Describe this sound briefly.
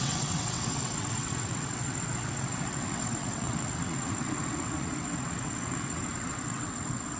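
Outdoor background noise.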